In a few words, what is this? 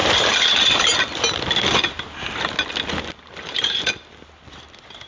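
tent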